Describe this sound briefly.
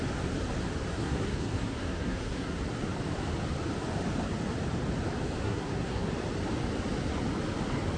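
Fast mountain stream rushing over boulders in white-water rapids: a steady, unbroken rush of water.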